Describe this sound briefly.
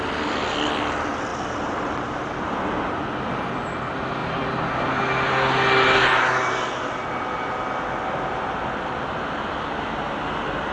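Steady city road traffic, cars and buses running past.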